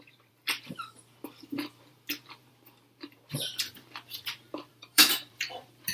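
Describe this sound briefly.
Close eating sounds of a person chewing a mouthful of rice noodles and papaya salad: irregular wet smacks and clicks, with a couple of louder ones.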